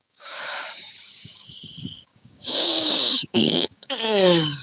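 A man's breath and throat sounds: a hissing breath, then a rasping exhalation, a loud short burst about three and a half seconds in, and a drawn-out groan that falls in pitch near the end.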